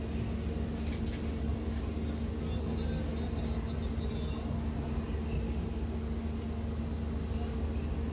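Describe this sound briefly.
Lotte World monorail car running along its track, heard from inside the car: a steady low rumble with a constant motor hum.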